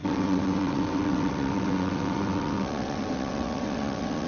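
Charter boat's engine running at speed, with the rush of wind and water. It comes in suddenly just after the start as a loud, steady drone, and its pitch drops slightly about three seconds in.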